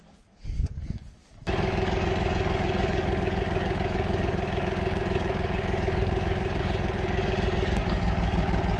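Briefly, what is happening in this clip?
Allis-Chalmers 5040's three-cylinder diesel engine running.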